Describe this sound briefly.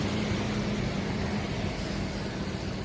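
Outdoor road traffic.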